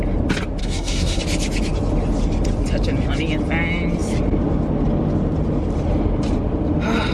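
Close rubbing and rustling sounds over the steady low rumble inside a car.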